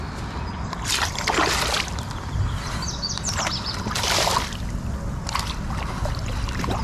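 Water sloshing around a kayak in river current, with three brief splashes about a second in, about four seconds in, and near the end, as a hooked fish thrashes at the surface.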